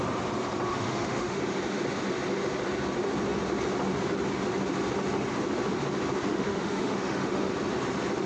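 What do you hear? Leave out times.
Plastic agglomerator running: its bottom rotor spins at high speed in the drum with a loud, steady mechanical drone, while HD fishing net scrap is fed in to be chopped and densified.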